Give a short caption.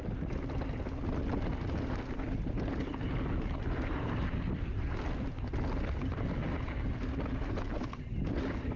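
Wind blowing across the camera microphone, with the mountain bike rattling and knocking steadily as it rolls over rough trail.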